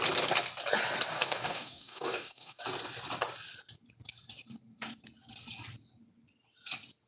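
Jewelry and its packaging being handled and rummaged through: a dense rustle for about four seconds, then scattered clicks and taps that thin out, with two more near the end.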